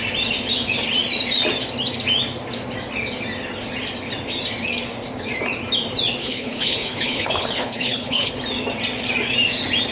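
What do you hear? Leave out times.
Canaries chirping and singing in a continuous run of quick, high trills and tweets, over a steady low hum.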